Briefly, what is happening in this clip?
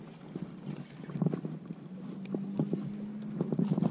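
A hooked trout splashing and thrashing at the surface close to the bank while it is reeled in on a spinning rod, with irregular sharp clicks and rattles from the reel and tackle.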